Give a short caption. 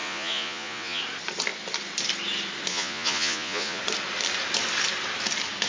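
A spoon clinking and scraping in a steel mixing bowl as pickled fruit is tossed in chilli sauce and spooned out, in irregular clusters of short clicks over steady background noise.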